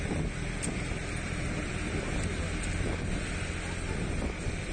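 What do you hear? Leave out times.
Steady low rumble of a vehicle driving along a gravel mountain road, with wind buffeting the microphone.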